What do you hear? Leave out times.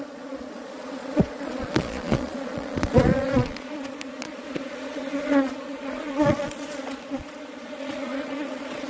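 A honey bee colony buzzing steadily in an opened wooden hive, the sound of bees disturbed by the hive being worked. Sharp wooden knocks and taps come from the frames being handled.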